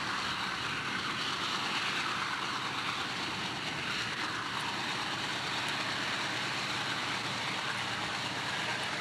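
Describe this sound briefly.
Diesel freight locomotives passing close under power, a steady engine drone with the rumble of the train on the rails.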